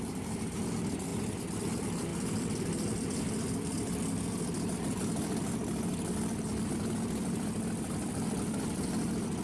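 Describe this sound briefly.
Drag racing cars' engines running loud and steady at the starting line.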